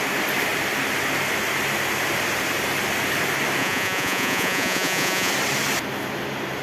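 A steady rushing hiss. Near the end its upper part drops away abruptly and it turns a little quieter.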